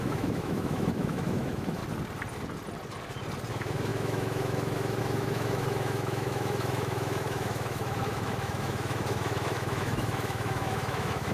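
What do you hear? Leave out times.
Small motorcycle engine pulling a sidecar taxi, heard from the passenger seat under the canopy.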